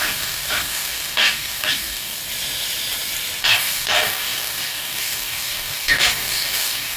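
Beef short rib chunks sizzling steadily as they sear in a hot cast-iron Dutch oven, a sizzle that shows the pot is hot enough to brown the meat. Metal tongs clink against the pot several times as the pieces are turned.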